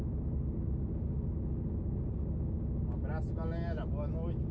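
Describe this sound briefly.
Heavy truck's diesel engine running steadily, heard from inside the cab, with a low drone throughout. A voice comes and goes over it a few times.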